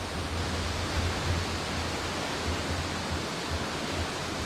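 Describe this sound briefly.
Wind buffeting the microphone: a steady rushing noise with a low rumble.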